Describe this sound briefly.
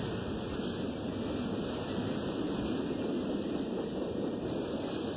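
HO scale model freight train rolling past close by: a steady rumble of the cars' wheels running on the track.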